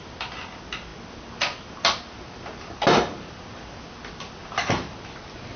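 Scattered clicks and taps of a cable plug being handled and pushed into a jack on a V8 USB sound card, about six in all, the loudest about halfway through.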